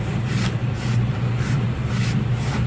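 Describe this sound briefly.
Indigo-dyed cloth rubbing and rustling softly as it is wound by hand onto a wooden hongdukkae roller, with a few brief brushing sounds over a steady low hum.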